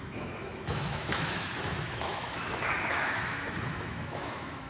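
Indoor volleyball game in play: the ball being struck and bouncing on the hard court several times over a steady background of gym noise.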